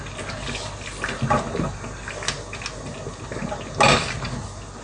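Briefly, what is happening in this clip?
A wooden spoon stirring thick food in a saucepan on a gas stove.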